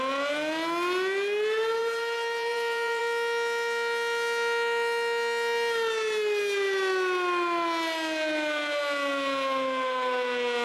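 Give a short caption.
ACA Banshee 115 three-phase electromechanical siren sounding its noon blast.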